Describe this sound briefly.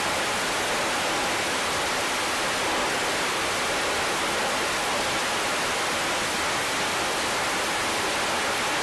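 Twin jet engines of an F/A-18 held at full afterburner on a carrier catapult, waiting to launch: a loud, steady rushing noise that stays unchanged throughout.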